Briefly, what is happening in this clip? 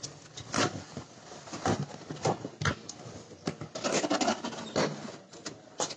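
A white cardboard cake box being opened and its sides folded down: irregular taps, knocks and scrapes of cardboard against a glass-topped table, some sharp and loud, with short rustles between them.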